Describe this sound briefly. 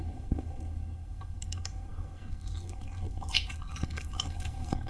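Close-miked chewing: a person eating with many small wet mouth clicks and smacks, picked up by a clip-on microphone on the chest.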